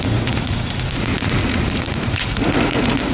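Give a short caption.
Crackling static with many scattered sharp clicks over a low steady hum.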